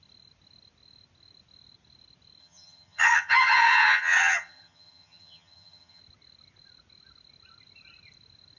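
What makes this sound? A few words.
rooster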